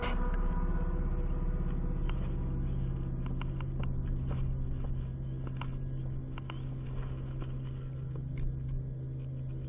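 A vehicle's engine running steadily, with irregular clicks and knocks from the vehicle rattling over rough ground.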